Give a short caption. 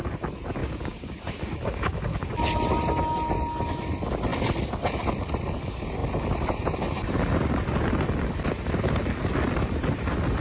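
Express passenger train running at speed, heard from on board: steady wind rush over the microphone over the rumble and clatter of the coach on the track.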